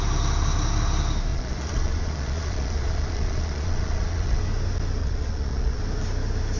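Volvo semi truck's diesel engine idling steadily, heard from inside the cab; the low hum shifts slightly about one and a half seconds in.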